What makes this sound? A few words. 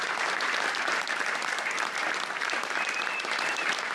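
audience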